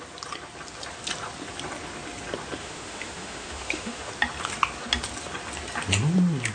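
Eating at the table: wooden chopsticks clicking against ceramic plates as noodles and boneless fried chicken are picked up, with chewing. Near the end there is a brief hum of a voice that rises and falls.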